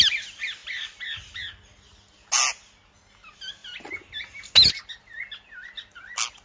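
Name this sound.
parakeet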